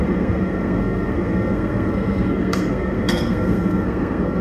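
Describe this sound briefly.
Steady background hum with a few steady high tones in it. Over it come four faint, sharp clicks of a metal spoon touching the plate as dressing is spooned over the chicken.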